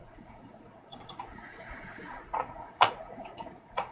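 Computer mouse clicking: a few quick light clicks about a second in, then several sharper single clicks, the loudest about three seconds in.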